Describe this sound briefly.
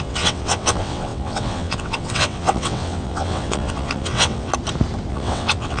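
Cartridges of .38 Special being thumbed one by one through the loading gate into the tubular magazine of a Winchester 1873 replica lever-action rifle: a string of small, irregular metallic clicks.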